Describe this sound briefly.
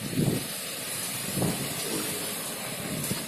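Heavy hail mixed with rain pelting down in a steady hiss, with irregular louder low thumps now and then.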